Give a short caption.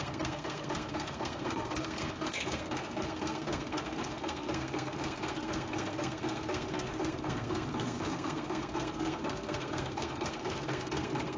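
Sugarcane juice crusher machine running steadily, a mechanical hum with a regular pulse.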